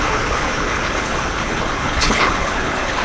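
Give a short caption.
Fully electric refuse truck on a Scania L-series chassis rolling slowly past: a steady, fairly quiet sound of tyres and electric drive with no diesel engine.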